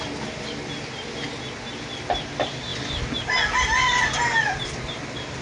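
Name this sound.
rooster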